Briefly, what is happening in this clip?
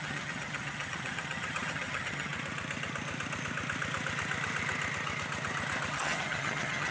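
Single-cylinder diesel engine of a two-wheel walking tractor running steadily under load as it works a field.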